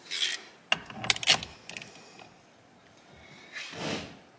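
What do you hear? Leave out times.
Hands working a plastic wiring connector loose in a steering-wheel hub: small plastic clicks and rubbing.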